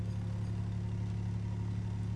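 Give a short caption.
Steady low drone of boat diesel engines idling nearby.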